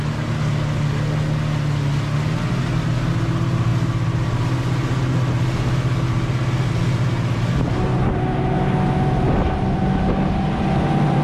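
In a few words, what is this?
boat engine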